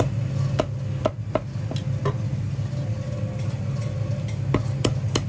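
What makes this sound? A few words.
kitchen work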